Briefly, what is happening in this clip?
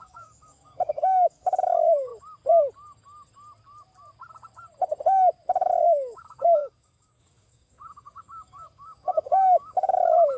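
A spotted dove and a zebra dove calling together.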